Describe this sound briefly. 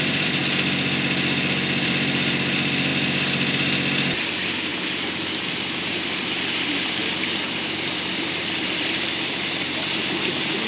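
A boat's engine running steadily under a wash of water and wind noise.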